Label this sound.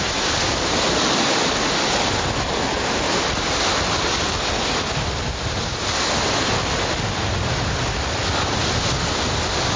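sea waves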